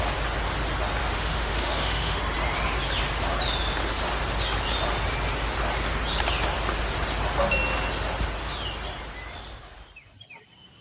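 Outdoor ambience of many birds chirping over a steady hiss, with one quick rattling trill about four and a half seconds in. The sound fades down about nine and a half seconds in, leaving faint chirps and a thin steady high buzz, like insects.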